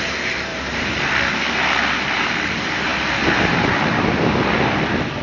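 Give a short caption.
Saab 340B's two General Electric CT7-9B turboprop engines and propellers during the landing rollout.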